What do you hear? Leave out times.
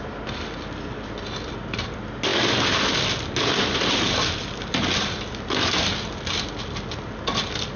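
Forge coal being raked and piled onto the fire.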